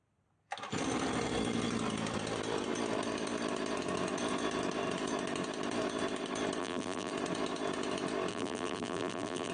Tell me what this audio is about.
Sound effects > Other mechanisms, engines, machines
Worn-out two-stroke chainsaw starting, idling and free-revving. (HQ VERSION)
An old-ish two-stroke chainsaw starting, free-revving, idling, etc. The sound came out bad in my opinion, i did not realise the muffler was pointing at the microphone and so each combustion caused audio dropouts. I can not re-record the saw as while troubleshooting it after recording the connecting rod gave out. This is the processed, HQ version. There is also an unprocessed version.
chainsaw, engine, idle, motor, rev, saw, start, two-cycle, two-stroke, twostroke